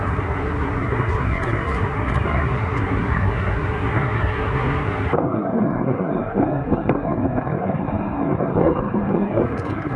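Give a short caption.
F-35B Lightning II jet engines running loud, with a high whine that slowly falls in pitch as one jet takes off.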